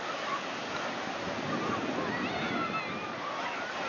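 Atlantic surf breaking and washing up a sandy beach, a steady wash of noise, with faint distant voices and calls from people in the water over it.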